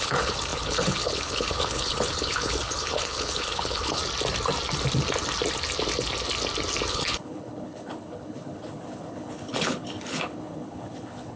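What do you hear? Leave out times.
Pakora curry simmering and sizzling in a steel pot while a silicone spatula stirs it, with many small pops.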